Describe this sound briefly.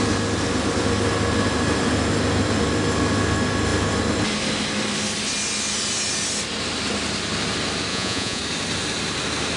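Rail-grinding train at work: its rotating grinding stones rasp against the rails with a harsh continuous hiss over the running machinery.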